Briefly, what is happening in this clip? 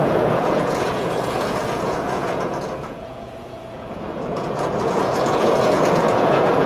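Carriage-mounted sawmill circular saw driven by an electric motor: a steady motor hum after a few clicks.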